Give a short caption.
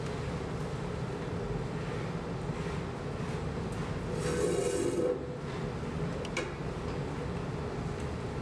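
Steady mechanical hum.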